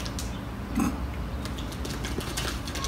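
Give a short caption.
Dry twigs and grass crackling and rustling in irregular little scratches as a bird works its nest material in a box on a wall light.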